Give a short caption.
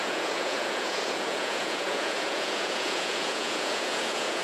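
A steady, even rushing noise with no distinct events: outdoor ambience heard from afar across the rail yard.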